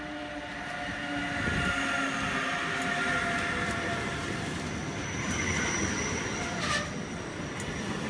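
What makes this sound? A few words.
train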